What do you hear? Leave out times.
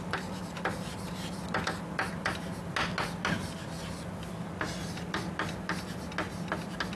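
Chalk writing on a blackboard: a long run of short, sharp taps and scratches as words are written out by hand, over a faint steady hum.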